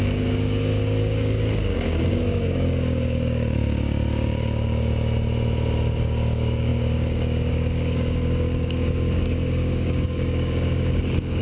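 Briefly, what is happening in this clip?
BMW R1200GS motorcycle's boxer-twin engine running under way.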